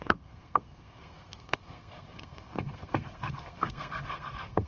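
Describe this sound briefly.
Kitchen knife slicing through a raw joint of meat on a wooden cutting board.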